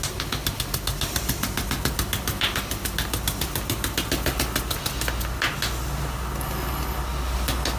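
Small metal tea strainer shaken and tapped while sifting powdered sugar: faint, rapid light ticking, about six a second, with a few louder clicks. It thins out for a couple of seconds before picking up again near the end.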